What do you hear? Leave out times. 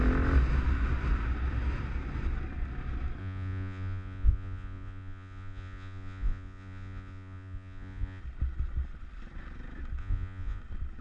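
Trail bike engine running as the bike rides along, with wind buffeting the microphone.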